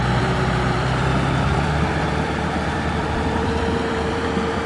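Kubota tractor's diesel engine running steadily under load as it drags a levelling board through flooded paddy mud, its pitch shifting slightly about two seconds in.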